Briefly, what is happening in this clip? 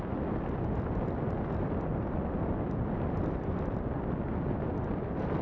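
Loud, steady rush of wind over the microphone of a camera mounted on a model glider in flight, with no motor tone.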